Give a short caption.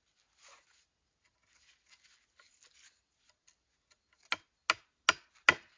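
Hand brace drill being cranked, its bit grinding and rubbing.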